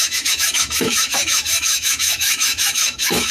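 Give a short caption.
Lenox hacksaw cutting through an old metal water pipe, with fast, even back-and-forth rasping strokes.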